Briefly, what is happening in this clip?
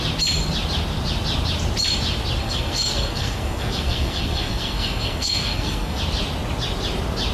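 Sparrows chirping.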